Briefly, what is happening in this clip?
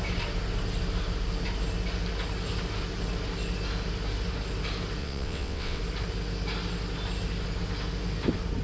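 Kurogane Line freight train approaching: a steady low hum and rumble with a few faint clicks from the rails.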